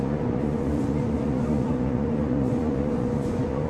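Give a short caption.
Tea processing machinery running in a factory: a loud, steady mechanical hum with a constant low drone.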